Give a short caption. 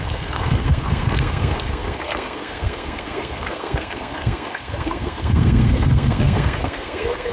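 River water splashing and sloshing, with gusts of wind rumbling on the microphone.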